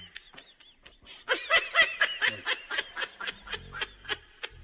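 Rapid, high-pitched laughter, a run of short 'ha' pulses about four or five a second, starting about one and a half seconds in.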